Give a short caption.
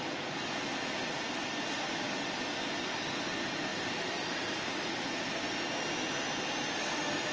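CNC router spindle routing grooves into MDF.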